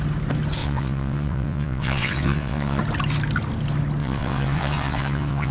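A steady low motor hum over sea water washing, with a few faint clicks.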